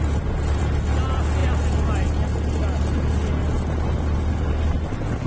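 Motorcycle riding along at road speed: steady engine and road noise under a heavy low rumble of wind on the microphone, which eases off about four and a half seconds in.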